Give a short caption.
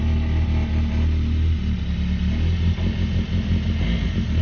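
Toyota AE86 Sprinter Trueno's engine idling loudly with a lumpy, pulsing note.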